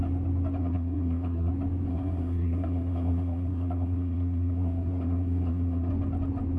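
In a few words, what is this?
truck engine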